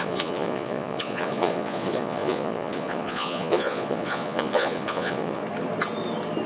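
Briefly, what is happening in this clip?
Close-up eating sounds: chewing and lip smacking on rice vermicelli and lettuce.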